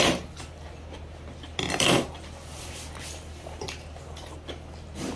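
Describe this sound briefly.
Someone eating from stainless steel lunchbox containers with a wooden spoon: quiet handling of the steel dishes and eating sounds.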